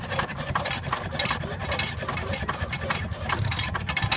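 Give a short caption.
A Bates & Edmonds antique stationary gas engine with a horizontal cylinder running, with a steady mechanical clatter and a few louder knocks at irregular intervals.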